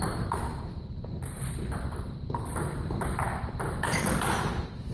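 A table tennis rally: the celluloid/plastic ball ticks sharply off rackets and the table at irregular intervals of roughly half a second. About four seconds in, a louder, noisier scuff-like sound comes as a player lunges.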